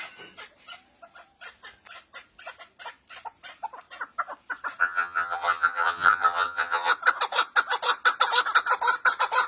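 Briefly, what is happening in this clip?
Male chukar partridge calling.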